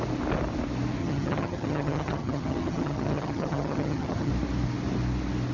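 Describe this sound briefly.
The Funauki Maru passenger boat under way at cruising speed, its engine running as a steady low drone. Wind buffets the microphone in gusts, over the rush of water from the wake.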